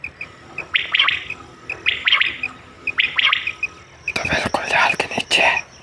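Quail calling in short clipped phrases, three times about a second apart, over faint regular chirping. Near the end comes a louder burst of rustling and scuffling.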